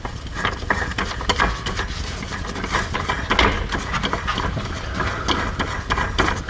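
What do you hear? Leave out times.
A spin-on oil filter being screwed by hand onto a remote oil filter mount: light scraping and clicking as it turns.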